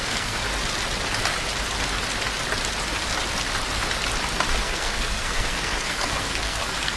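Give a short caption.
Recorded rain falling steadily.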